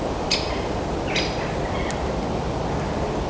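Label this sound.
bird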